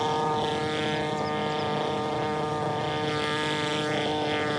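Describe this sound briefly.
Two-stroke chainsaw cutting through a tree branch at full throttle, its pitch dipping several times as the chain bogs in the wood.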